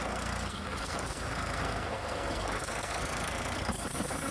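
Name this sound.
tractor engine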